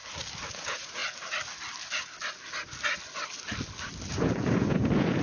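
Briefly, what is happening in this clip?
Young Brittany spaniel panting hard in quick, short breaths close to the microphone.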